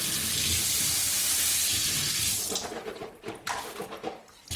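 Kitchen mixer tap running into a stainless-steel sink for about three seconds, then shut off. A few short knocks and a brief splash follow near the end.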